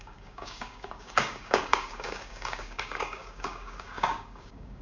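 Small cardboard gift box being handled and opened by hand: papery rustling and scraping with several sharp clicks as the end flap is pulled open, stopping a little before the end.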